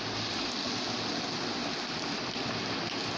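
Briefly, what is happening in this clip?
Flour-coated chicken deep-frying in hot oil in an aluminium karahi on a medium-low flame: a steady sizzle and bubbling.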